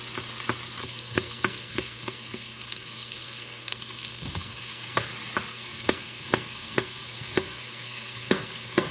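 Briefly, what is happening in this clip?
Slices of pork belly sizzling steadily in a frying pan.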